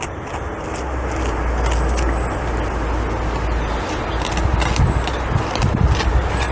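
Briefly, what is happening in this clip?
North American beaver gnawing and chewing bark off a large tree trunk.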